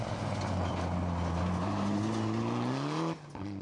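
Rally car engine pulling hard on a gravel stage, its pitch climbing for a couple of seconds, then dropping abruptly a little over three seconds in, with a few sharp cracks just after.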